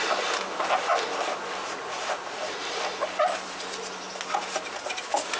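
Cloth rag wiped along the chrome fork stanchion of a Yamaha YBR125, giving a few short rubbing squeaks over a faint steady hum.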